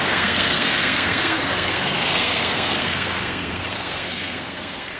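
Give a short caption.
Military helicopter turbines and rotors at close range, a Navy SA365 Dauphin hovering low beside an H225M Caracal, making a loud, steady rush over a low hum.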